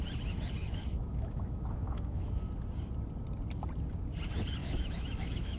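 Wind rumbling on the microphone throughout. Over it, a baitcasting reel is cranked in two spells, a whirring retrieve that pauses for about three seconds in the middle.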